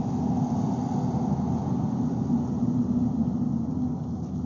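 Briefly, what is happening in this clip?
Caterpillar hydraulic excavator's diesel engine running steadily as the machine digs and swings, with a few faint clicks and knocks from the working machine.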